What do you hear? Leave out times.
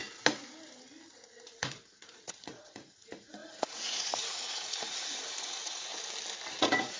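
Potato omelette frying in butter in a non-stick pan.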